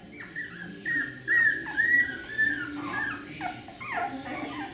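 Beagle puppy whimpering: a string of short, high-pitched cries, many in a row, loudest about a second and a half to two seconds in.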